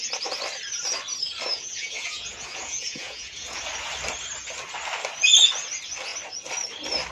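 Small birds chirping and tweeting throughout, with faint crackling as hands crumble egg with its shell into semolina.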